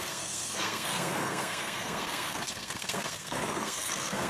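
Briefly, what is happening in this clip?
Oxy-fuel torch flame hissing steadily as it heats a cracked cast-iron wheel while bronze brazing rod is fed into the seam.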